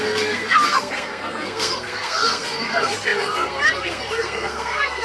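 Indistinct chatter of several voices talking over one another, with no clear words.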